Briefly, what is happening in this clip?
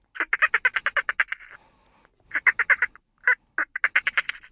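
Dolphin chittering.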